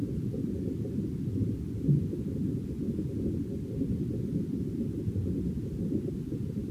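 Steady, deep, muffled rumble with nothing above the low end, swelling briefly about two seconds in.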